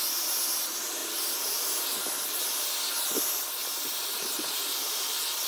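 Dyson Airwrap hair styler blowing air, heard as a faint, steady hiss with a few small ticks.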